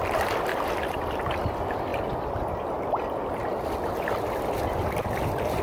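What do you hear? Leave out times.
Steady lapping and gurgling of water around swimming swans and ducks.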